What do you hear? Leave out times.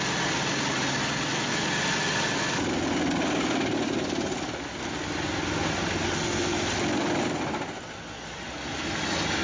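Pezzolato PTH 1200/820 truck-mounted drum wood chipper, driven by the truck's 480 hp MAN engine, running and chipping branches and trunks fed in by the loader crane.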